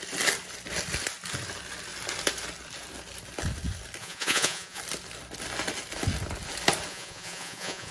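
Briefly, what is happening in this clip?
Plastic bubble wrap and a plastic courier pouch being handled, cut and pulled open by hand: irregular crinkling and crackling throughout, with a few dull thumps.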